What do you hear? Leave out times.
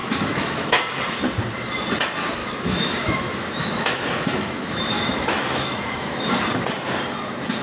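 Bag-loading belt and roller conveyors running: a steady mechanical clatter with many small knocks, and a faint high squeak that keeps recurring.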